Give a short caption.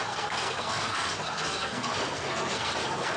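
Big Thunder Mountain Railroad mine-train roller coaster running along its track: a steady rattle and clatter of the cars and wheels.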